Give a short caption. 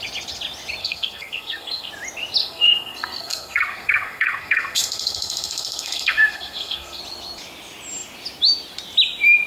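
Thrush nightingale singing.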